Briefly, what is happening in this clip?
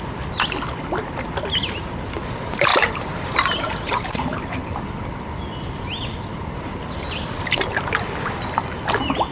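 Canoe paddling on calm lake water.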